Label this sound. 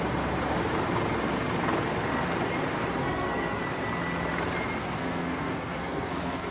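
helicopter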